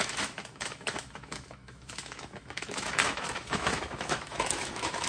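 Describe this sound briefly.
Packaging being handled and unpacked by hand.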